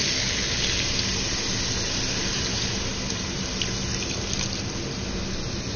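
Coconut milk being poured into a hot pan of chicken masala, a steady pouring and sizzling hiss that eases a little after a few seconds.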